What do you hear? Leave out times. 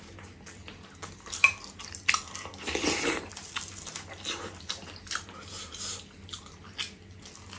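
Close-up mouth sounds of biting into and chewing a grilled ham sandwich: crisp toasted bread crunching in many small crackles. Louder crunches come now and then.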